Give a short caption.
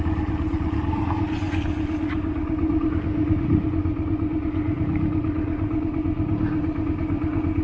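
Yamaha XTZ 125 single-cylinder four-stroke engine running under the rider on a rough dirt trail.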